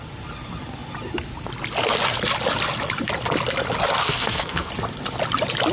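A hooked bass thrashing and jumping at the water's surface, splashing in several loud bursts from about one and a half seconds in.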